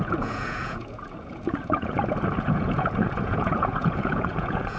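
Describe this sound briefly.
Underwater sound of a scuba diver breathing through a regulator: continuous bubbling and gurgling.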